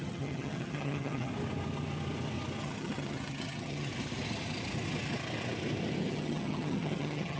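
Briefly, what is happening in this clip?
CC 201 diesel-electric locomotive running under power as it approaches hauling a passenger train, its engine growing steadily louder.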